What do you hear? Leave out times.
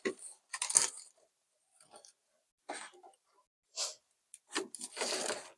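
Balloons being handled and fitted into an arrangement.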